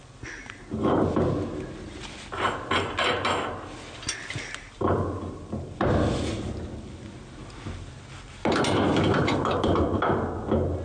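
Wrench clinking and knocking against the threaded steel leg of a Dominion & Grimm maple evaporator as the leg is turned to level the evaporator. The metal clanks come in four bursts of sharp knocks.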